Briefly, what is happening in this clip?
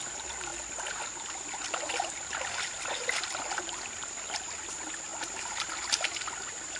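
Flowing stream water, with a steady high-pitched tone over it and many small scattered clicks and rustles.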